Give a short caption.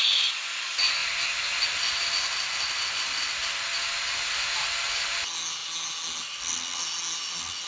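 Angle grinder with a thin abrasive disc grinding the edge of a hardened steel file blade: a steady, high hiss of metal being ground away, with a few brief louder peaks.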